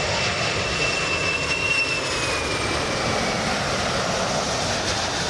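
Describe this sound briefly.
Boeing 747-400 jet airliner on final approach, its four jet engines giving a loud, steady rumble and hiss with a high whine.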